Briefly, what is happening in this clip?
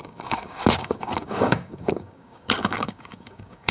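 Plastic clicks and knocks of a Trackmaster toy engine and its tender being handled and pushed together at the coupling.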